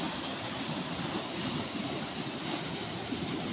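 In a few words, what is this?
rushing water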